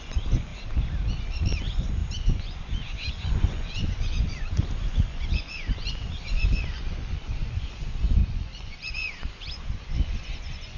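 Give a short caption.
Many birds chirping with short, scattered calls throughout, over an uneven low rumble.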